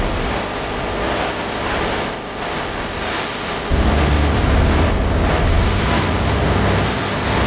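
Steady noisy hubbub of a crowded exhibition hall, with a deeper low rumble coming in about three and a half seconds in.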